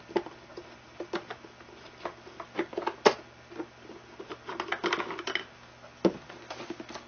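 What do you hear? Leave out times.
Hard plastic parts of a tub vacuum's motor housing being handled and pulled apart by hand: irregular clicks and knocks of plastic, with short scraping and rubbing sounds.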